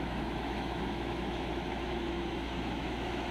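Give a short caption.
Hitachi hydraulic excavator's diesel engine running steadily while it digs and loads, its pitch rising and falling slightly under hydraulic load.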